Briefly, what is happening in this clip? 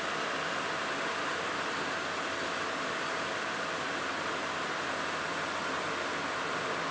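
Steady background room noise: an even hiss with a faint constant hum, unchanging throughout.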